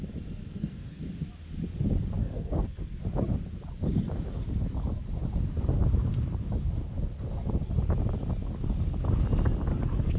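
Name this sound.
wind noise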